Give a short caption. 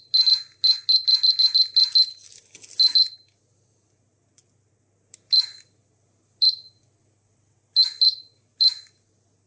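Polimaster PM1703-GNA radiation dosimeter beeping in a high pitch.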